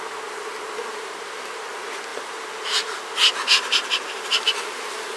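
Honeybee colony in an open hive humming steadily; the beekeeper says it sounds queenless, the queenless roar that differs from a normal hive. From about three seconds in, a quick run of short hissing puffs from a bee smoker's bellows.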